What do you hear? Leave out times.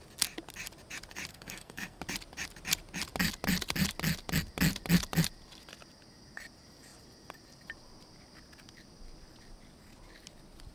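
Knife blade scraping a stick of fatwood (resin-rich pine) to raise fine shavings.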